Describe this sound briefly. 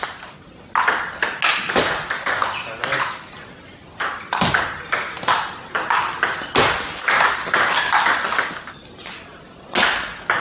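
Table tennis rallies: the ball clicking back and forth off the rackets and the table in quick series, with short pauses between points.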